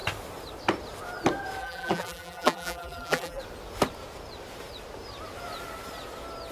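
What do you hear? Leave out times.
Farmyard ambience: chickens clucking and small birds chirping.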